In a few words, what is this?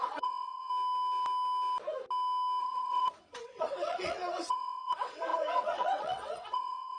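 censor bleep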